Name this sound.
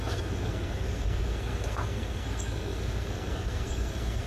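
ambient noise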